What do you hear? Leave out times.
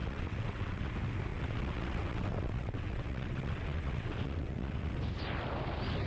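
Steady, loud wind rumble buffeting the camera's microphone on a moving motorcycle, with engine and road noise mixed in and a few brief gusts.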